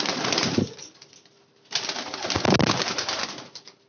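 Qasuri pigeons' wings flapping in two loud bursts, the first about a second long and the second, about a second later, nearly two seconds long, as the birds flutter down between perches.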